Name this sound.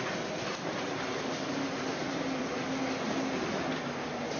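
factory machinery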